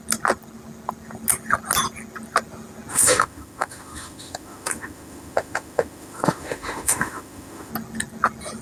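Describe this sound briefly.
Close-up eating sounds: crisp, irregular crunches as a hard white bar is bitten into, with chewing between the bites. A faint steady hum sits underneath.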